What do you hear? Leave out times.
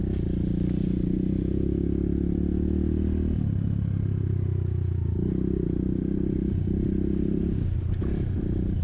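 Suzuki DR200's single-cylinder four-stroke engine running under way on a rough dirt trail.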